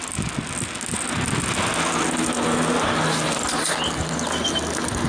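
Glass marbles rolling down grooves carved in a stone boulder, a continuous rolling rumble that grows louder about a second in, with a sharp click about three and a half seconds in.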